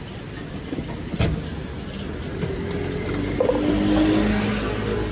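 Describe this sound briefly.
Claw machine in an arcade: a steady mechanical hum with scattered sharp clicks and knocks from the claw mechanism and prizes.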